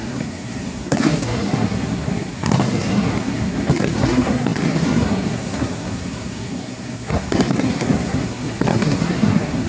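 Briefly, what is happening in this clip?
Aerial fireworks shells bursting.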